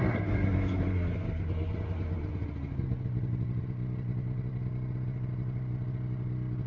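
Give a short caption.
A motor vehicle's engine settles and runs steadily at idle.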